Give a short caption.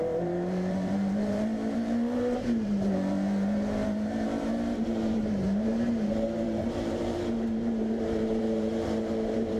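Alfa Romeo Giulia GTAm race car's four-cylinder engine heard from inside the cockpit while being driven flat out on a circuit.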